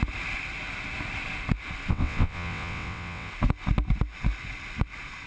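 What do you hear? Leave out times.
Wakeboard skimming over choppy water with a steady hiss of spray, broken by frequent low thumps and buffets.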